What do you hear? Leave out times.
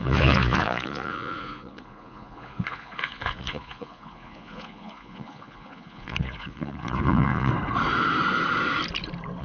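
Scuba regulator breathing underwater.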